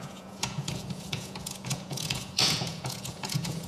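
Hand socket ratchet clicking irregularly as a bolt is run in, with one sharper click about two and a half seconds in.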